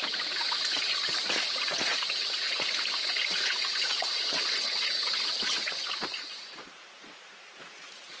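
Shallow creek trickling over rocks, with footsteps clicking and scuffing on the creek stones. About six and a half seconds in, the water sound falls away and only faint footsteps on a dirt trail remain.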